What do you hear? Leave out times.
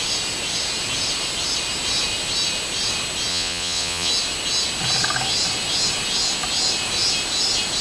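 Robust cicada (minmin-zemi, Hyalessa maculaticollis) calling.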